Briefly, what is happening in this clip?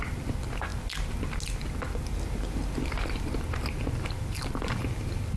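Close-miked chewing and biting, with many small sharp mouth clicks and smacks scattered irregularly as soft food is eaten off a fork.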